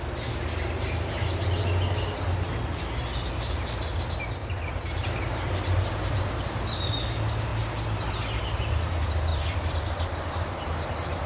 組合屋生態池, 埔里鎮桃米里 - Bird calls
Birds singing, Next to the ecological pool
Zoom H2n MS+XY
11 August, 07:12